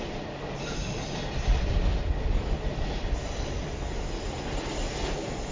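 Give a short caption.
Freight train's container wagons rolling past at speed: a continuous heavy rumble, clacks as the wheels cross rail joints, and high wheel squeal that comes and goes.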